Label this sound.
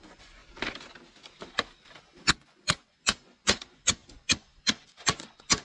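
knocking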